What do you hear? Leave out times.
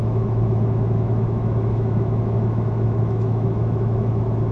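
Steady cabin drone of an Airbus A330-300 climbing out, heard from a window seat: the Rolls-Royce Trent 700 engines and rushing airflow make a constant low hum, with a few faint clicks from the cabin.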